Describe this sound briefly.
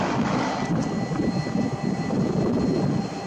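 Diesel locomotive engine running with a low, steady drone as SSR RL304 moves a ballast train slowly along, with heavy wind gusting on the microphone.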